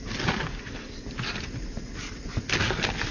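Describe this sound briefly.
A plastic sack rustling and crinkling in irregular bursts as it is handled and opened by hand.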